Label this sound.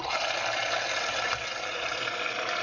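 mixer bottle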